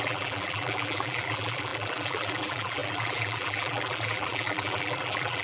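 Tomato stew sauce simmering in the pot, a steady, even sizzle and bubble over a low steady hum.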